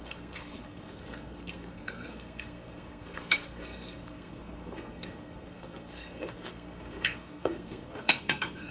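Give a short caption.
Forks clinking and scraping against ceramic plates as several people eat, in scattered, irregular clinks over a faint steady hum.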